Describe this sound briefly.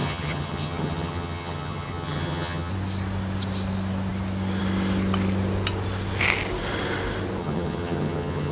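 Steady low engine drone from an unseen motor that swells and eases.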